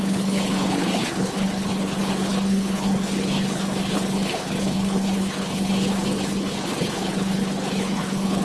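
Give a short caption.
Lawn mower engine running steadily with a constant low hum while mowing grass.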